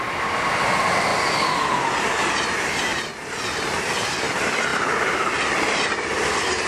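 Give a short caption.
Electric passenger train passing at speed on the Northeast Corridor.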